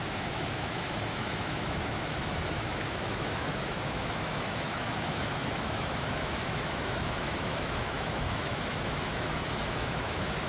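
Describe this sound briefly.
A waterfall's steady rushing noise as it pours into a pool.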